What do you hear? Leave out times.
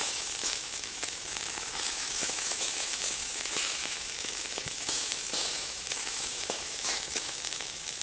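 Food frying: a steady, high sizzle full of quick crackles and pops, swelling louder now and then.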